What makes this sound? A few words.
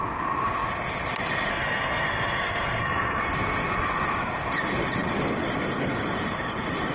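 wind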